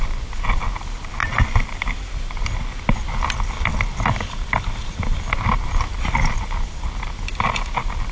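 Handling noise: scattered light clicks and knocks at irregular intervals, over a low rumble.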